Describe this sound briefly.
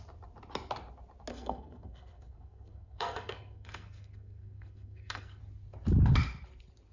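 Steady frying sizzle.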